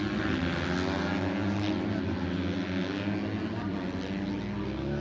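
Several small racing motorcycle engines running at once as a pack goes round the circuit, their pitches rising and falling and overlapping as the riders rev through the corners.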